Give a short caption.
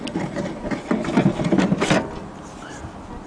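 Scattered knocks, taps and clicks from hands handling a wooden wall clock case and its glazed door.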